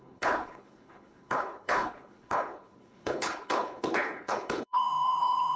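A few people giving a slow clap in a reverberant space: the claps come about a second apart, then speed up. Near the end it cuts to a loud, steady TV colour-bar test-tone beep lasting about a second, which stops abruptly.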